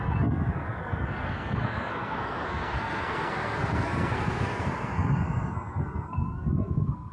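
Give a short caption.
Street traffic passing through a city intersection.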